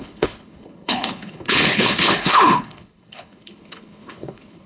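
Pneumatic air tool run in one burst of about a second and a half, backing out a 12 mm bolt on the brake line and ABS line bracket of a Subaru Outback's front strut, ending in a falling whine as it spins down. A few sharp clicks of the tool and bolt come before and after it.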